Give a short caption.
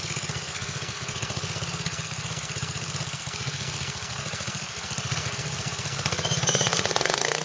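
Trials motorcycle engine idling with a steady rhythmic beat.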